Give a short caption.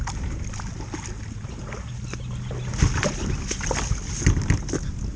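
Footsteps and irregular clicks and knocks on a concrete boat launch ramp while a fishing kayak is moved to the water, over a steady low rumble.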